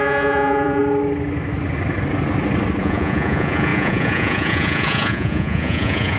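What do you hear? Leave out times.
Diesel locomotive hauling a passenger train sounds three blasts on its multi-tone horn as it approaches.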